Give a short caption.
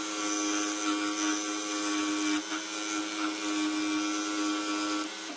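Pégas 21-inch scroll saw running steadily, its reciprocating fretsaw blade cutting through a wooden tree slice.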